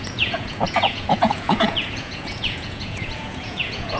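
Birds calling: short, high chirps that fall in pitch, repeating about twice a second. About half a second in, a cluster of short, louder low sounds joins them for just over a second; grazing domestic geese are close by.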